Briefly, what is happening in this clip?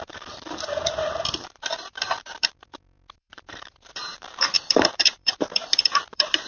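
Radio-controlled scale crawler driving slowly over dirt.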